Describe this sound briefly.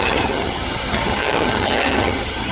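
Hitachi Zaxis 110MF hydraulic excavator running loud and steady.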